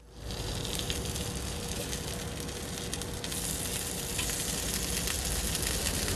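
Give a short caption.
Batter and filling sizzling steadily in a hot fish-shaped bungeoppang iron.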